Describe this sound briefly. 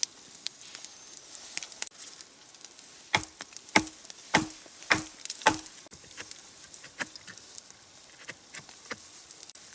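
A hand blade chopping at dead branches.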